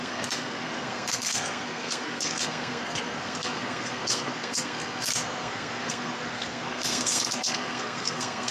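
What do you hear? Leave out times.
Eating sounds: small boiled crabs being cracked and picked apart by hand, with wet chewing and lip smacking. They come as scattered sharp clicks, a few crowded together now and then, over a steady low background hum.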